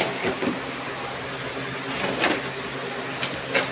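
Tape-wrapped cloth parcel wrapping being cut and torn open by hand: a few short ripping and scraping sounds, over a steady low hum.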